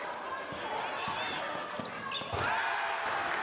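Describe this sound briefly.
Live basketball game sound in a gymnasium: a basketball bouncing on the hardwood court among scattered short impacts, over continuous crowd voices and shouting from the stands.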